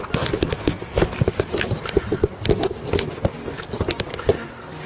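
Irregular clicks, taps and knocks of hard plastic and metal being handled close by, with one sharp knock about four and a half seconds in.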